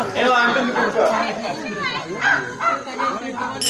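Performers' voices in lively spoken Telugu dialogue, with a short sharp click near the end.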